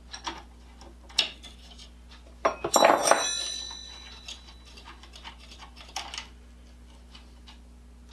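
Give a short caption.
Irregular metal clicking and clinking of wrenches on the hedge shears' center pivot bolt and nut as the bolt is loosened and taken apart.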